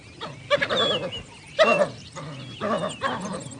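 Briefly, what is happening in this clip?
Lion growling and snarling in short, irregular bursts while it confronts wild dogs over a wildebeest kill.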